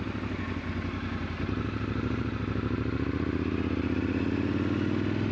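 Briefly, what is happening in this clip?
Triumph Scrambler 1200 XC's 1200 cc parallel-twin engine running on the move, its note rising and falling several times with the throttle.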